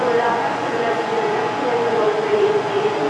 Mannheim Hbf, Willy-Brandt-Platz, Mannheim, Deutschland - platform announcementsstorm sabine train canceld
after the storm sabine the rail traffic in germany collapsed for some hours, here a recording of the main station mannheim with corresponding announcements.
zoom h6